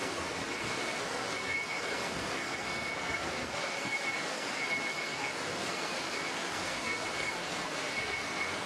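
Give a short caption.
Busy crowd hubbub at an airport terminal: a dense, steady wash of mixed voices and noise.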